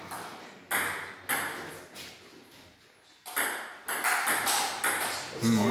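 Table tennis ball being hit back and forth: sharp pings of the ball on paddles and the table, a few spaced hits and then a quicker run of them in the second half.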